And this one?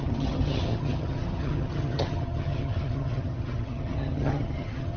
Interior>Exterior train arrives at overground station, get off and walk away, metro, underground, subway
overground, underground